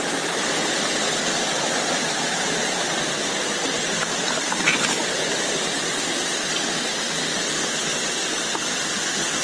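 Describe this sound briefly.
Steady rush of a mountain stream running over boulders and small cascades.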